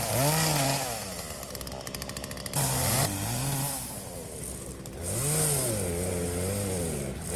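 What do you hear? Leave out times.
Chainsaw engine revving up and easing back off several times, its pitch rising and falling as it bites into broken tree limbs and drops to a lower speed between cuts.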